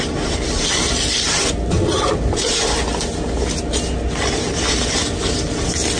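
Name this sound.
bag rustling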